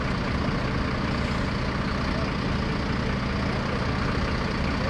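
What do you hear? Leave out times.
Fire-engine diesel engines idling, a steady hum with a thin high whine above it.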